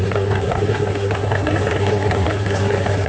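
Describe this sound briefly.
Belt-driven cast aluminium meat grinder running steadily, its auger turning with a steady hum and a fast, even rattle.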